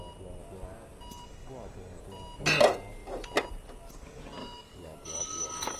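A desk telephone starts ringing near the end, a brief steady ring just before its receiver is picked up. Earlier there is a loud short sound about halfway through, over faint voices.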